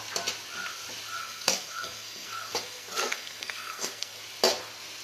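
Vegetables sizzling in hot oil in an aluminium kadai while a metal ladle stirs and tosses them, scraping and knocking against the pan several times.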